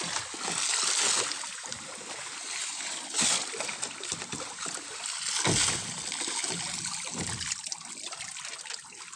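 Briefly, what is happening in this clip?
Water splashing and dripping as a wet fishing net is hauled out of the sea over the side of a wooden outrigger boat, with irregular splashes.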